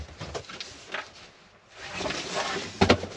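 A cardboard shipping box being handled and lifted: scattered light rustles and taps, then louder cardboard rustling with a couple of sharp knocks near the end.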